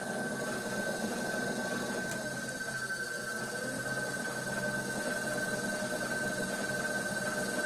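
Pottery wheel running steadily while a wire loop trimming tool scrapes firm, overnight-dried clay from the foot of an upturned plate. A steady high-pitched whine runs throughout.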